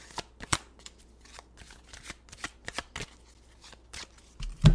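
A deck of oracle cards being shuffled by hand: a quick run of light card flicks and clicks, with a few duller knocks near the end as the deck is handled.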